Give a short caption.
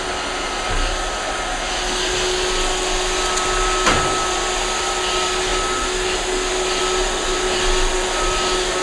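Roomba robot vacuum running, a steady motor whir with a held whine that goes on throughout.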